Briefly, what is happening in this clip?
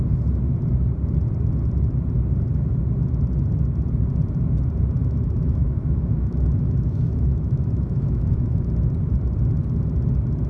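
Cabin noise inside an Airbus A330-200 airliner on approach, with the flaps extended: the engines and the air rushing past the fuselage make a loud, steady, low-pitched noise.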